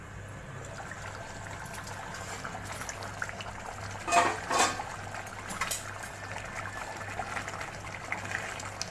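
Chicken hariyali gravy simmering and bubbling in a kadhai, with two loud knocks close together about four and a half seconds in and a spatula stirring through the gravy near the end.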